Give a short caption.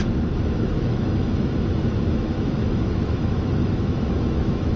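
Steady rushing noise inside an airliner's flight deck on approach, from airflow and engines, even and low-pitched throughout, with a few faint ticks.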